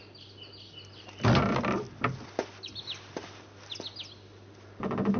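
Wooden lattice door pushed open with a sudden knock about a second in, followed by a few smaller clicks, and a quick rattle of clicks near the end. Birds chirp in short falling calls throughout.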